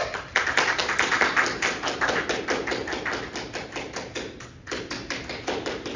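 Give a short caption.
Small audience applauding.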